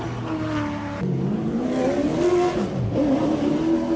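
Late model stock car V8 engines running at low speed as the cars roll past, the pitch rising and falling with the throttle. There is an abrupt cut to a second car about a second in.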